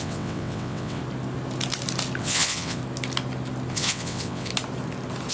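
Plastic bubble wrap being handled, crinkling and crackling in short spells about two seconds in, around four seconds and again near the end, over a faint steady low hum.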